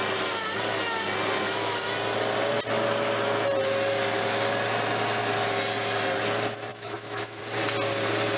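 New Holland skid steer loader's engine running steadily as it digs out a bush with its bucket.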